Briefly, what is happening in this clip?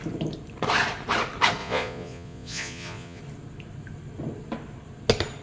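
Coconut milk wrung by hand from grated coconut through a plastic strainer, splashing and dripping into a wok in irregular wet squelches.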